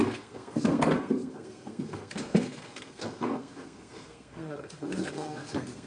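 Several voices talking and calling out in a room, no clear words, with a few sharp knocks in the first seconds.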